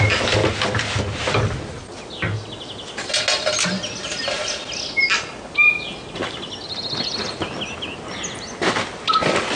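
Scattered knocks and clatters of a wheelbarrow and concrete mixer being handled, with birds chirping and trilling in the background. A low hum dies away about two seconds in.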